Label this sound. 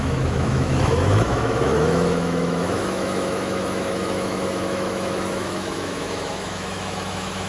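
tractor engine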